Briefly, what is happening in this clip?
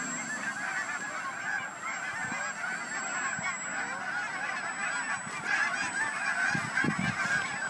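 A large flock of geese honking continuously, a dense jumble of calls.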